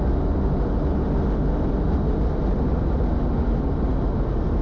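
A car accelerating flat out at about 200 km/h, heard from inside the cabin: its engine under load blends with wind and tyre roar into one loud, steady drone.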